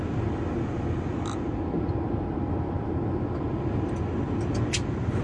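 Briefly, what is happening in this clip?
Steady machine noise of a Boeing 787's systems heard inside the cockpit, with the hydraulic pumps running as the aircraft is towed back from the gate. A few short clicks sound over it.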